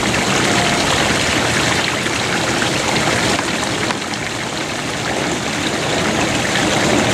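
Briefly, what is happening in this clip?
Water running and trickling over rocks in a rock-lined garden stream, a steady rushing that shifts in tone a few times.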